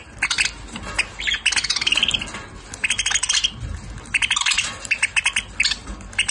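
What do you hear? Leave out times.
A flock of caged budgerigars chattering.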